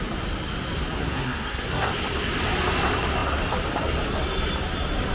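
Steady low outdoor background rumble with a light hiss, no single distinct event standing out.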